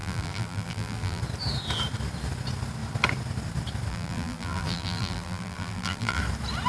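Electric RC rock crawler (Vaterra Twin Hammers) inching over river stones, with a few sharp knocks of tyres and chassis against rock over a low steady rumble.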